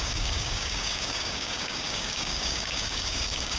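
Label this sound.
rain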